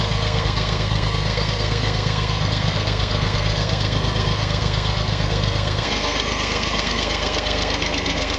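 Oilseed expeller mill machinery running: the seed feed conveyor and expeller press give a loud, steady mechanical din with a fast knocking rattle. About five and a half seconds in, the deep hum drops away and a lighter, higher machine rattle carries on.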